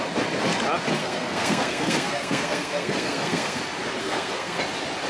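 Wheels of a heritage passenger carriage clattering irregularly over rail joints and points as the train rolls along, over a steady running rumble.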